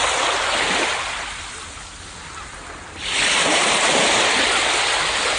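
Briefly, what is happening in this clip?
Small waves washing onto a sandy beach.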